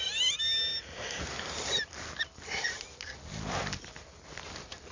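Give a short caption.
Baitcasting reel's drag, set to maximum, buzzing in several short runs as a hooked surubí catfish pulls line against it.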